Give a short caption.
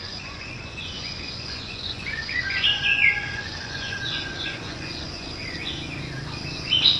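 Orange-headed thrush singing.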